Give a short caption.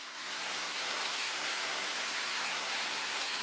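Steady rain falling, heard from under the roof of a bamboo hut.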